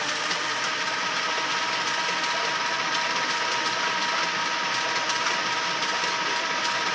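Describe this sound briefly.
Cash dispenser module from a Triton ATM, running out of its cabinet.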